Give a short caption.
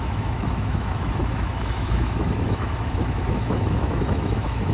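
A heavy construction machine's diesel engine running loud and steady close by.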